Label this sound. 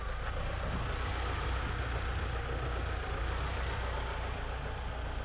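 vehicle engine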